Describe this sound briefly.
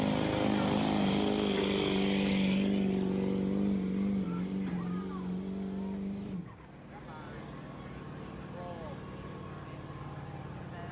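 Chevrolet diesel pickup truck engine revved up and down several times.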